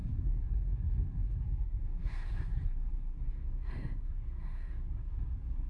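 Steady low rumble of a moving car heard from inside the cabin, with three short breathy vocal sounds from a woman, a little laugh among them, about halfway through.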